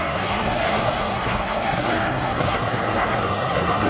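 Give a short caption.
Alpha Jet's twin turbofan engines on landing approach: a steady rush of jet noise with a faint whine.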